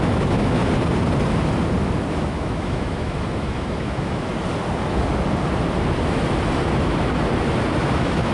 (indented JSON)
{
  "title": "台26線, Manzhou Township, Pingtung County - the sea washes the shore",
  "date": "2018-04-23 11:36:00",
  "description": "On the coast, wind, Sound of the waves, the sea washes the shore\nZoom H2n MS+XY",
  "latitude": "22.19",
  "longitude": "120.89",
  "altitude": "5",
  "timezone": "Asia/Taipei"
}